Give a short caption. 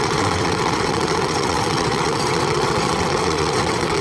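Turbocharged no-prep drag-racing Cadillac's engine idling steadily.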